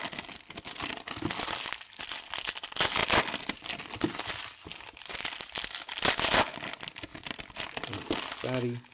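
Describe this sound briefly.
Foil trading-card pack wrappers being torn open and crinkled by hand.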